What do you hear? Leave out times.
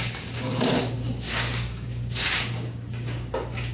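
Handling noise: irregular rustles and light knocks as small gear, a bundle of paracord among it, is handled and set down on a plastic folding table.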